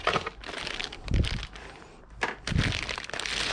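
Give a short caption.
Irregular rustling and crinkling with a few short knocks.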